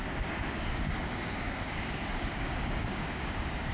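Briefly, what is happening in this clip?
Heavy surf breaking on a sandy beach and rocky outcrops: a steady rushing wash of waves with a low rumble.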